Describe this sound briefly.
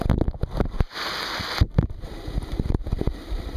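Falling water of a waterfall close to the camera, with drops and streams striking it in loud, irregular knocks over a constant splashing.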